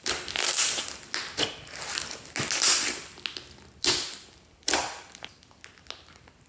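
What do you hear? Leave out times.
Hands squeezing, stretching and kneading a large lump of thick slime, giving sticky squishing and crackling sounds.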